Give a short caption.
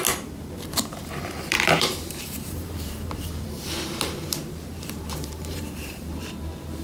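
Air-dry clay being squeezed, pulled apart and pressed by hand, giving irregular soft crackles and tearing sounds with scattered sharp clicks.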